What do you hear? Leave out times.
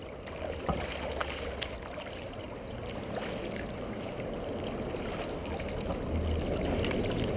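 Kayak paddling on calm water: paddle blades dipping and splashing, water rushing along the hull, with small knocks and drips.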